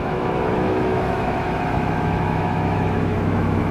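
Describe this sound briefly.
Two-stroke outboard motor running hard as the boat speeds across the water, heard with wind rushing over a clip-on lapel mic.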